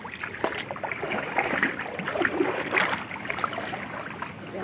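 Shallow muddy water splashing and sloshing in uneven bursts as a bamboo polo fish trap is pushed down into it and a hand gropes around inside the trap for fish.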